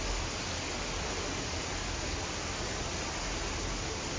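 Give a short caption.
Steady rushing noise from a moving boat on open water: wind on the microphone and water rushing past the hull, with a low rumble underneath.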